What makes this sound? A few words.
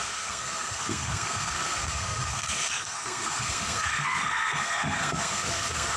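ambience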